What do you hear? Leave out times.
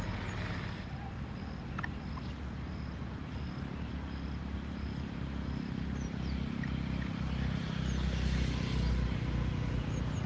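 Steady low outdoor rumble with a few faint, short high chirps from small birds over it.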